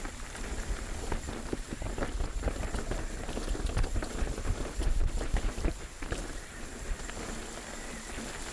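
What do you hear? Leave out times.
Steel hardtail mountain bike descending a rough, rocky, leaf-covered trail: tyres rolling over dirt, rock and wet leaves.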